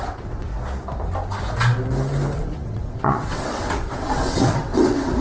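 Packaging being handled while unboxing a monitor: rustling and light knocks as parts are lifted out of the box, with a sharper knock about three seconds in.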